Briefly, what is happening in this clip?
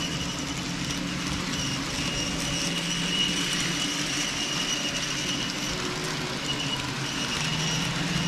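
Model diesel locomotives running on the layout track: a steady motor whine and rolling-wheel rumble.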